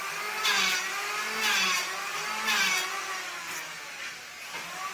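A 450-watt electric hand planer running and shaving wood in repeated passes about once a second. Its motor pitch dips as each pass bites. After three passes there is a lull of about two seconds before the next cut.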